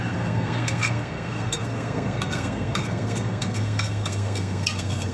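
Steel spoon clinking and scraping against the inside of an aluminium pot as food is scooped out and eaten: a scatter of short, sharp clicks over a steady low hum.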